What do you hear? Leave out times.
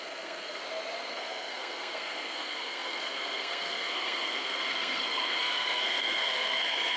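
JR West 227 series electric multiple unit's VVVF inverter and traction motors pulling away from a stop: a steady hiss.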